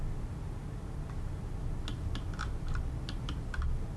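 Scattered clicking of a computer keyboard and mouse, about a dozen irregular taps, most of them in the second half, over a low steady background hum.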